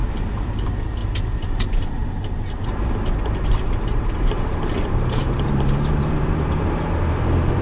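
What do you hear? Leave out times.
Truck engine running, heard from inside the cab as the truck turns and accelerates.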